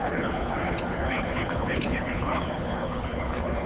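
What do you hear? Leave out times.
Indistinct shouts and voices of players and coaches at a football practice over a steady background hum.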